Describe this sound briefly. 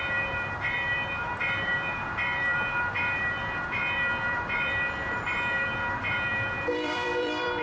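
Railroad crossing signal bells ringing in a rapid, steady repeating ding while the crossing is active.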